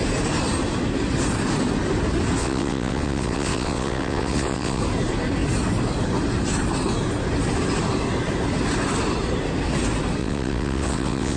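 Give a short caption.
CSX double-stack intermodal freight train's cars rolling steadily past, a constant rumble of steel wheels on rail with faint repeated clicks as the wheel sets cross rail joints.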